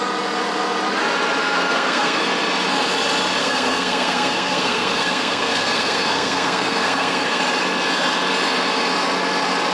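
Kubota compact tractor's diesel engine running steadily as the tractor drives across a pasture.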